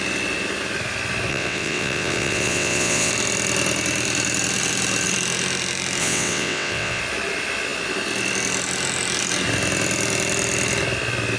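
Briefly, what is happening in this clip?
Electric hand mixer running steadily on its lowest speed, its beaters whipping thick cheesecake batter, with a constant motor whine.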